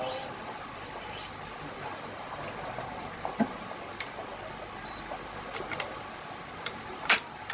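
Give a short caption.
Scattered sharp clicks and ticks of nylon string and machine parts being handled while a badminton racket is strung.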